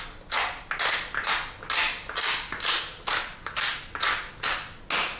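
Wooden pepper mill grinding black peppercorns: a gritty crunch with each twist, about two twists a second, stopping near the end.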